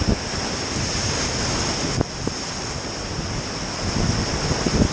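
Steady rush and crash of big whitewater rapid waves around a raft, with wind buffeting the microphone.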